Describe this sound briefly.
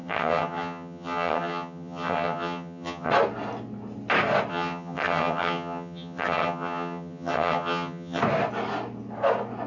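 Kitchen knife slicing onion.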